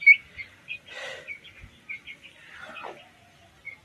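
Aseel chicks peeping faintly, a quick run of short high chirps, with two brief scratchy noises about one and three seconds in.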